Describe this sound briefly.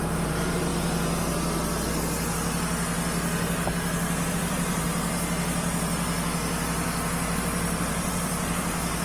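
Wood-Mizer LT35 bandsaw sawmill running steadily, its band blade resawing a 14-inch-wide kiln-dried red oak board as the board feeds through. The blade is very dull.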